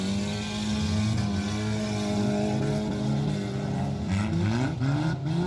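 Several stock car engines running hard as the cars race through a bend on a dirt track. The engine note holds steady at first, then climbs in several quick rising sweeps in the last couple of seconds as the cars accelerate away.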